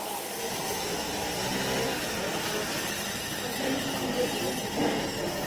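Busy market-alley ambience: indistinct chatter of many passers-by and stallholders over a steady crowd hubbub, with nearer voices coming up in the second half.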